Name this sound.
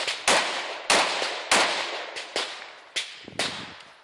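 rifle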